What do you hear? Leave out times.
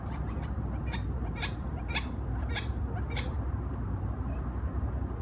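Quail calling.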